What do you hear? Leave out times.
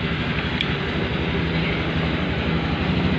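Motor vehicle engines running steadily, swelling and easing off.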